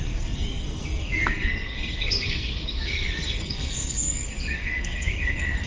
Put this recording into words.
early spring, cold and wet, evening forest ambience, woodpeckers, unavoidable aircraft. airtraffic has increased a lot in this area because of the near-by Frankfurt International airport about 80km away, planes are present all day and night. a pity and very unpleasant. (Sony PCM D50, Primo EM172)